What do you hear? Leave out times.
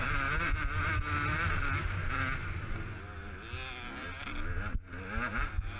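KTM 200 EXC two-stroke dirt bike engine being ridden hard, its revs rising and falling over and over as the throttle is opened and shut, heard from a helmet-mounted camera with a constant low rumble of wind and jolts under it.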